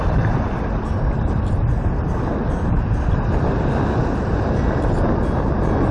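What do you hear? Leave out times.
Strong wind buffeting the camera microphone over choppy water, a steady loud rumbling noise.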